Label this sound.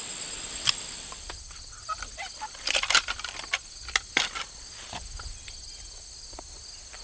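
insects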